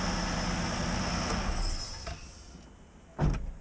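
Ford Explorer engine idling steadily, then switched off about one and a half seconds in, its running sound dying away within the next second. A single sharp thump follows about three seconds in.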